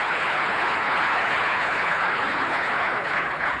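Audience applauding, a dense steady clapping that dies away just before the end.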